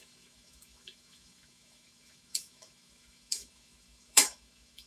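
Metal spatula clanking and scraping against a wok while stirring wet vegetables. A series of sharp clanks: small ones in the first half, then three louder ones about a second apart, the loudest a little after four seconds in.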